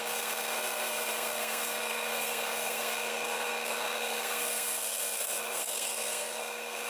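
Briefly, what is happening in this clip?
Grizzly wood lathe running with a steady motor hum while a bowl gouge cuts the spinning walnut bowl blank, the hiss of the cut swelling and easing several times.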